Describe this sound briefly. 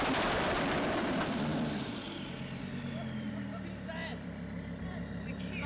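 Twin-turbo Lamborghini Huracán V10 held at raised revs while standing still.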